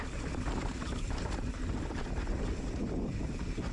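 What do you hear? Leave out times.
Wind buffeting an action camera's microphone during a fast mountain-bike descent, over the steady rumble of tyres on a dirt and rock trail. Constant small clicks and rattles come from the YT Capra full-suspension bike jolting over bumps.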